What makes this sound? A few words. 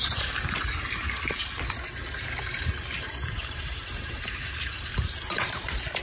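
water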